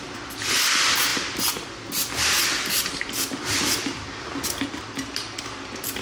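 Spray hissing in three short bursts, the longest and loudest about half a second in, followed by scattered light clicks and taps.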